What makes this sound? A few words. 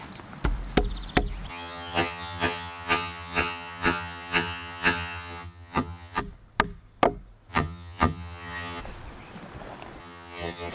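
hand saw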